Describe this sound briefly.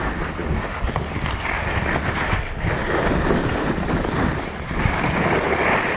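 Skis scraping and hissing steadily over chopped-up, lumpy spring snow during a downhill run, with wind rushing on the GoPro's microphone. Now and then a short knock as the skis hit clumps.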